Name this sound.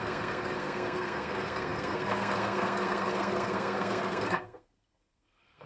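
drill press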